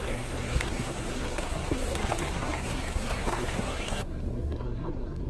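Water trickling and bubbling, with many small drips and plops, over a steady low hum. About four seconds in, the higher part of the sound cuts away, leaving a dull, muffled, underwater-like sound.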